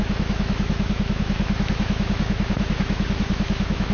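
Background hum and fast, even low throb of an old film soundtrack, with one faint click a little under three seconds in.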